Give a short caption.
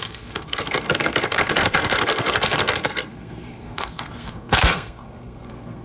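Dyson V8 cordless stick vacuum with a motorized hard floor head running with a steady high whine.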